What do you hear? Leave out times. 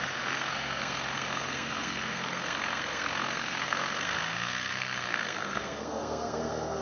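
Single-engine biplane engine and propeller running at high power during take-off.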